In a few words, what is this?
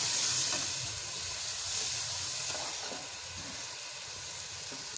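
frying food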